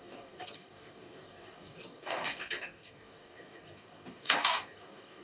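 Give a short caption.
Fabric rustling and swishing as a large piece of shiny cloth is lifted and rearranged on a sewing machine table, with scattered light clicks and knocks.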